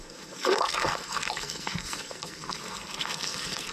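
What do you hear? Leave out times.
Shallow river water splashing and dripping around a wading angler's legs and a rubber landing net, in irregular bursts.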